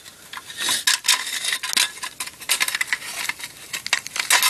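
Light metallic clicks and clinks of a folding metal pocket stove being handled on the floor, with a few sharper knocks about a second and two seconds in and a short cluster near the end.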